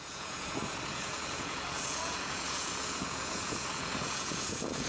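Construction machinery engines running steadily, with a few short knocks near the end.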